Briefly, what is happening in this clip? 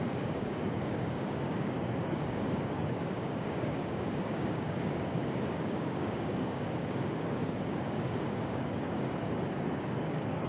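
Water rushing steadily over a concrete weir spillway, a constant even sound of falling water.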